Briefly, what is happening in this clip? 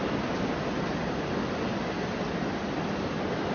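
Steady outdoor city ambience.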